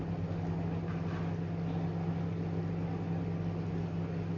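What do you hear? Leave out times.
Steady electric hum of an air fryer running, with a faint sizzle from the sauce frying in the pot.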